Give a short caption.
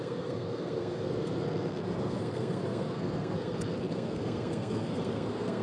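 Automatic car wash running over the car, heard from inside the cabin: a steady rushing noise that slowly grows louder as the spray gives way to the drying stage.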